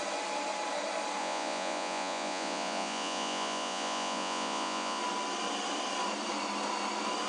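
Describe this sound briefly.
Ninja Creami ice cream maker running a ReSpin cycle.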